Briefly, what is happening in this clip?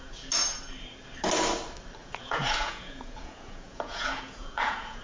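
Chef's knife slicing through a smoked chicken sausage and knocking on a plastic cutting board: about seven separate cuts at an uneven pace.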